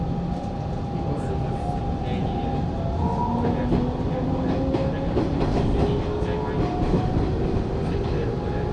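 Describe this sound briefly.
Hanshin 5500 series electric train pulling away and accelerating: the traction motor whine rises slowly in pitch in several tones, growing louder as it gathers speed.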